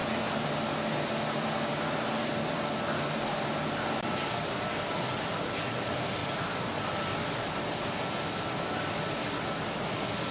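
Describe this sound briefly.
MS 6000 jar washing machine running: a steady rush of water and machine noise with a faint steady whine through it.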